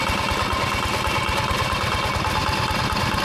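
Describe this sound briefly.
Yanmar TF85 single-cylinder diesel of a two-wheel hand tractor running steadily while the tractor works through paddy mud, a fast, even chug.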